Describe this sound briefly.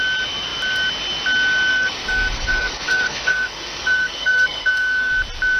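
Morse code (CW) from a shortwave propagation beacon received through a web SDR: a single beep pitch keyed slowly on and off in dots and dashes, with a faint steady higher whistle underneath.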